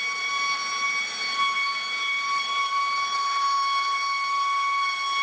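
Hand-held gas torch burning with a steady hiss and a constant high whistle, heating a car body panel for tinning before lead filling.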